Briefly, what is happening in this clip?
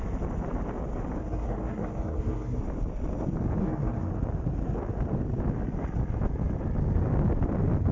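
Low-flying light helicopter, the rapid beat of its rotor blades and engine passing close overhead.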